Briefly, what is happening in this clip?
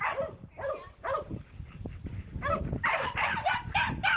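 Dogs barking repeatedly in short bursts.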